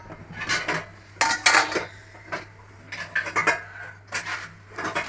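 Kitchen utensils clinking and scraping against a metal kadai of finished curry, in about half a dozen short bouts of clatter.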